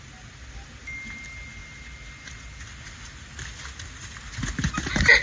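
Horse hooves thudding on soft, muddy paddock ground, starting about four and a half seconds in after a mostly quiet stretch, with one sharp, louder knock near the end.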